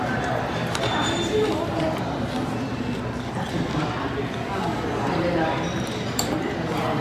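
Murmur of diners' voices in a restaurant, with a man chewing a bite of toasted bread topped with blue cheese.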